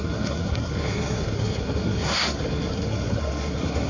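A small boat engine running steadily, with a brief rushing noise about two seconds in.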